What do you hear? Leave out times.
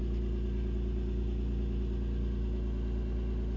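1992 Acura NSX's mid-mounted 3.0-litre V6 idling steadily after a cold start.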